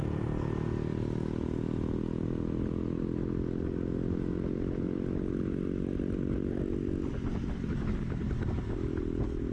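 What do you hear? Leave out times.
Small Honda motorcycle's single-cylinder engine running while riding on a wet road, heard over wind rushing past the helmet camera. The engine note holds steady.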